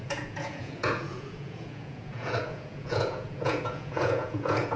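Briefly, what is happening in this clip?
Cloth being handled at a sewing table: scattered rustles and light clicks and knocks as a fabric strip is picked up and positioned at the sewing machine, over a low steady hum.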